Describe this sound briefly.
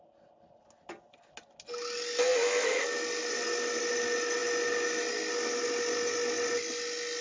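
Benchtop milling machine's motor running with a steady whine while a long drill bit bores balancing holes into a steel two-stroke crankshaft flywheel. The machine stops and starts several times.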